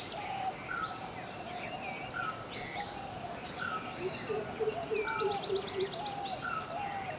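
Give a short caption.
Tropical rainforest ambience: a steady high-pitched insect drone.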